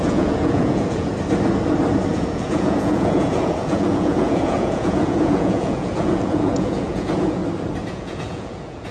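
Electric commuter train running past on the rails: a steady rumble with wheel-on-rail clatter, fading away over the last two seconds.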